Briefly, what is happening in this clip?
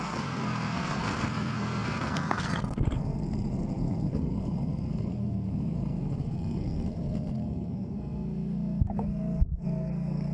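Walk-behind tracked trencher's engine running steadily while its digging chain cuts through soil.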